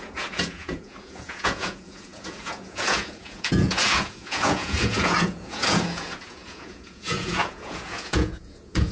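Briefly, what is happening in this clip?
Irregular knocks, clatters and scraping of objects being handled in a small room, coming in bunches with quiet gaps between.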